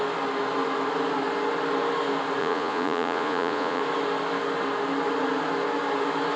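Motors of several Hunter Douglas Silhouette shades humming steadily as they raise the shades together.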